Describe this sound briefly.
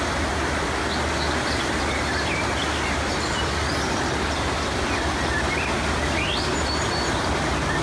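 Steady rushing of the Ahr river in flood, its swollen brown water pouring past over the bank, with scattered birdsong chirps over it.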